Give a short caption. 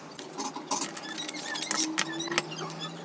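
Scissors snipping thin wooden popsicle sticks, with scattered sharp clicks and taps as the small wooden pieces are handled on a tabletop.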